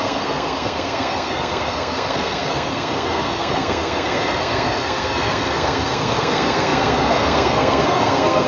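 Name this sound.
train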